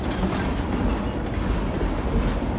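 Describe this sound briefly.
Freight train passing.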